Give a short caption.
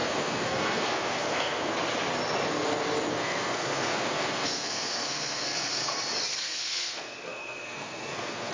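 Loud, steady machinery noise of a CRT television production line: conveyors and automated assembly equipment running.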